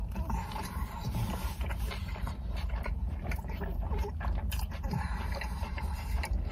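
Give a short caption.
A person chewing a mouthful of grilled chicken wrap with the mouth closed, making many small soft clicks, over a steady low hum.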